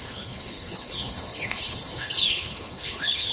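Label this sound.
birds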